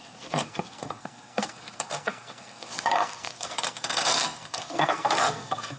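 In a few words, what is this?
kick plate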